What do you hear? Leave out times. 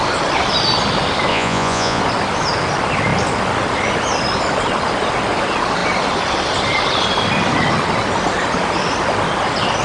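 Steady outdoor background hiss with scattered short, faint chirps of small birds.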